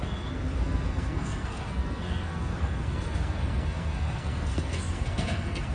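Steady low rumble of road traffic, with a few sharp clicks in the last couple of seconds.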